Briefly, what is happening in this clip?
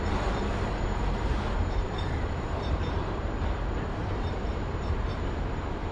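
A train passing close by: the steady noise of its wheels running on the rails, with no let-up.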